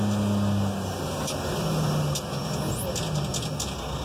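Articulating dump truck's diesel engine running, heard from inside the cab; its steady hum drops off about a second in as the truck slows to a stop.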